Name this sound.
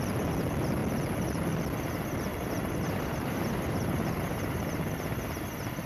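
aircraft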